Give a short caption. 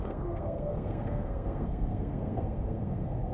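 Steady wind and surf noise.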